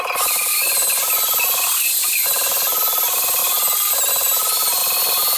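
Handheld electric rotary tool with a carving bit running at high speed and grinding into wood, a steady high whine with a rough grinding hiss. It starts about half a second in and drops away shortly before the end.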